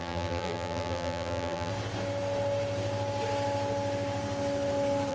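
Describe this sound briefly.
Freight train of covered hopper cars rolling past close by, a steady rumble of wheels on rail.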